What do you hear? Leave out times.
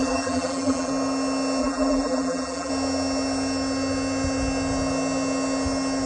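Electric air pump running steadily, blowing air into an inflatable boat's air chamber through its valve. It makes a constant motor hum over a rush of air while the chamber is still only partly inflated.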